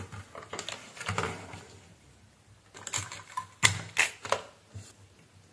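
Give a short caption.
Handheld electric desoldering gun working on circuit-board solder joints: its small suction pump hums in short spells as the trigger is pressed to suck up melted solder, amid sharp clicks and knocks of the tool against the board.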